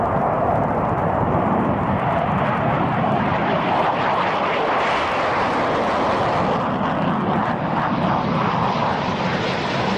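Jet fighter aircraft in flight, its jet engine making a loud, steady noise with no break.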